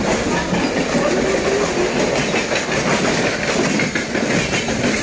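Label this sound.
train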